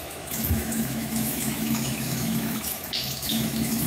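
Bathroom sink tap running steadily, with water splashed onto the face from cupped hands; a couple of short splashes about three seconds in.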